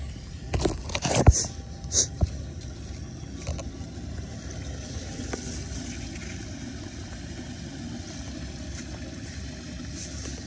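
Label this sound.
handling noise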